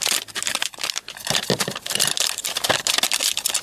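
LEGO minifigure blind-bag packet being torn open and handled: faint, irregular crinkling and rustling of the plastic wrapper.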